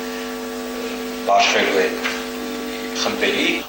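Steady electrical mains hum: a buzz made of a stack of tones, unchanging throughout, with brief snatches of speech about one and a half seconds in and again near the end.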